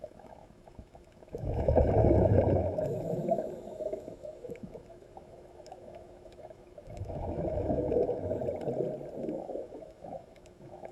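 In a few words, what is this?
scuba bubbles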